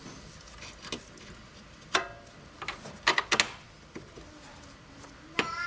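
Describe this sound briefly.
Sharp metallic clinks and knocks of hand tools on the upper engine mount bolts, a handful of separate strikes.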